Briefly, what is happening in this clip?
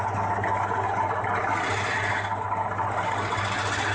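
A wood lathe runs with a steady motor hum while a hand-held turning chisel scrapes against the spinning wooden spindle.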